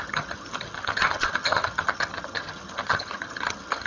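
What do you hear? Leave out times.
Typing on a computer keyboard.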